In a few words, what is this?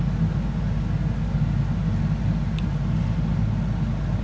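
hum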